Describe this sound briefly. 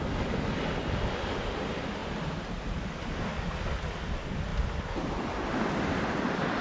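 Wind buffeting the microphone over the steady rush of the sea around a sailing yacht running downwind in a strong 18 to 23 knot wind.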